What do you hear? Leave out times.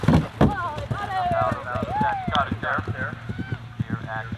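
Hoofbeats of event horses galloping on turf.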